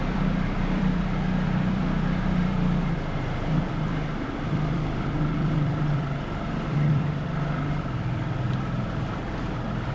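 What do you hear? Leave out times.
Motorboat engine running steadily.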